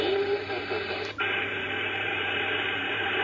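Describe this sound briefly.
Receiver hiss and static from a Kenwood TS-590 HF transceiver's speaker, tuned to an empty frequency in sideband mode as the operator changes band. The hiss comes on suddenly and changes in tone a few times as the radio settles on the new band.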